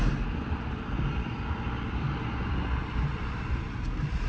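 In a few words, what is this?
street ambience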